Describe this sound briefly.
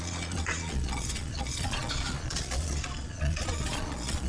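Wire whisk stirring a thick milky liquid in a stainless steel saucepan. The wires make irregular clicks and scrapes against the pan.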